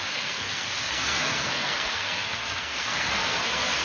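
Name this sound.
ocean waves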